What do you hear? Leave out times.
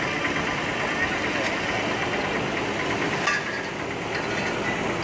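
Roadside traffic noise: passing vehicles with occasional horn toots, mixed with indistinct voices.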